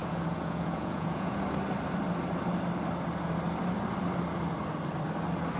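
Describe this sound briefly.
Heavy truck's diesel engine running steadily at low speed as the loaded semi-trailer creeps forward.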